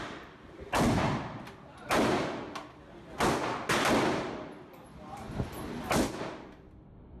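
Six rifle shots fired at an uneven pace, roughly a second or so apart, each followed by a ringing echo off the walls of an indoor range, with a few fainter pops between them.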